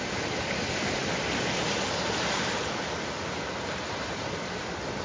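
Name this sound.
ocean waves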